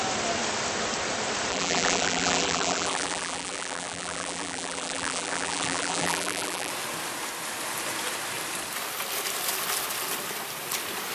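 Small waves washing up a sandy beach and foaming around rocks: a steady hiss of surf that swells about two seconds in, then eases off.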